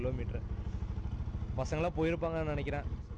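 Bajaj Pulsar NS200's single-cylinder engine idling steadily, with a man talking over it twice.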